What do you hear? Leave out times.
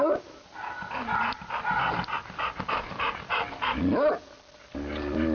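Kennelled shelter dogs barking in quick overlapping volleys.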